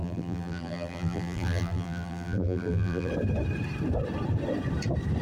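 Massey Ferguson 385 tractor's diesel engine running as it passes close by, pulling a trolley loaded with sugarcane.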